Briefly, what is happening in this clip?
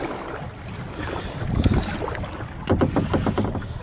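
Kayak paddle strokes splashing in lake water as the kayak is paddled back up to speed, with wind noise on the microphone.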